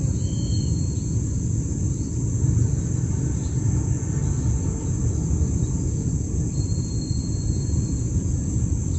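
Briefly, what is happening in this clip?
Insects droning steadily at a high, even pitch over a low background rumble.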